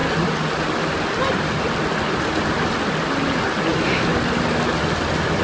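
Steady rush of flowing water from the river and Steall Waterfalls, an even hiss with no breaks.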